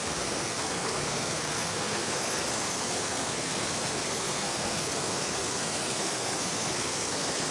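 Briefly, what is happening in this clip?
Wide waterfall and rapids pouring over rock: a loud, steady rush of water.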